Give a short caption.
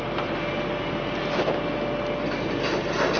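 Steel lifting chain and hook clinking and knocking against timber roof trusses as they are handled, with wood knocks in between, over a steady machine drone.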